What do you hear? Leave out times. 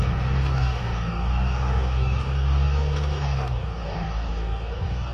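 Heavy diesel engines running: a JCB backhoe loader's engine close by and a loaded dump truck's engine as it pulls away. The deep engine note steps up and down a few times.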